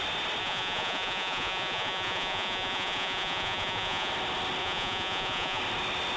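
Router spindle of a home-built Solsylva 3-axis CNC router running steadily at speed while its bit cuts into MDF, carving a 3D relief; a loud, even machine noise with a faint steady whine.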